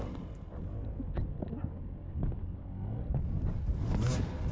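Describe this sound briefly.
Rotten dead wood cracking as a fallen log is wrenched and broken by hand. There are several sharp cracks.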